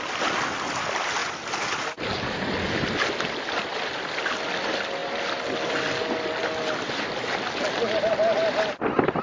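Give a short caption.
Wind on the microphone and rushing water aboard a sailing yacht under way, a steady noisy rush.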